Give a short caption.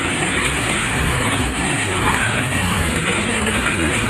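Freight cars of a passing manifest freight train rolling by at close range: a loud, steady rumble and rattle of steel wheels on the rails.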